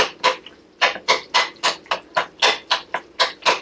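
A spoon stirring and mashing thick, wet food in a ceramic bowl, clacking and scraping against the bowl about three to four times a second, with a brief pause about a second in.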